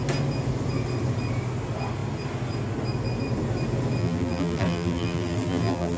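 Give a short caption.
Bakery dough divider machine running, dropping dough pieces onto a flour-covered table: a steady low rumble with occasional knocks.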